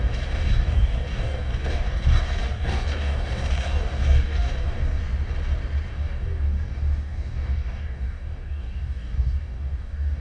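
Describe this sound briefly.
A car driving through city traffic.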